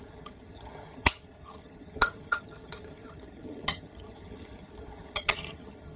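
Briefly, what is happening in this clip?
Metal palette knife clinking and scraping against a small paint jar as thick metallic paint is scooped out: scattered sharp clicks.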